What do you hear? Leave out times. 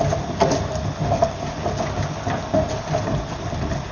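Footsteps of several people walking across a wooden stage floor: irregular light knocks and shuffles over a faint steady hum.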